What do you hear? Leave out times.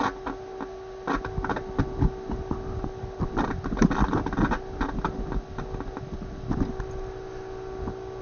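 Philips 922 vacuum tube radio running: a steady hum and a mid-pitched tone from the set.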